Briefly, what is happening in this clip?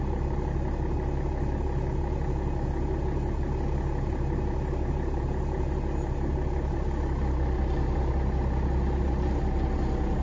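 GolAZ-AKA-5225 articulated city bus heard from inside while riding: steady engine hum and road noise.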